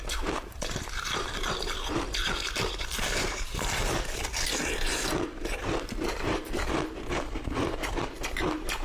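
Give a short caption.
Dense crunching of a cola-soaked block of compacted crushed ice as it is pressed, bitten and chewed, with many quick crackling bites.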